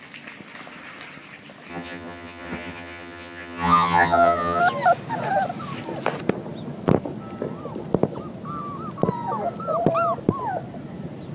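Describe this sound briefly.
Four-week-old chocolate Labrador retriever puppies whimpering and yipping.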